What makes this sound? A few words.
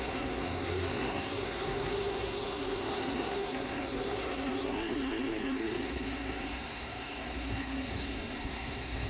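motor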